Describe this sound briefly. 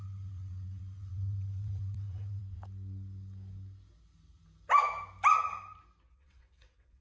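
Samoyed puppy barking at a stool being pushed around: short, sharp, high-pitched barks in bursts.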